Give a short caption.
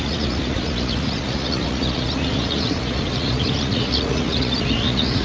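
Small birds chirping and twittering, many short high calls scattered throughout, over a steady low rumble of outdoor background noise.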